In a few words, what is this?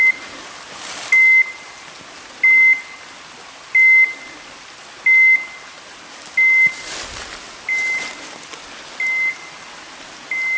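beeper collar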